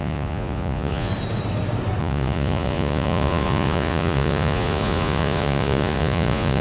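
Steady outdoor city background noise: a low rumble and hiss with no distinct events, growing slightly louder toward the end.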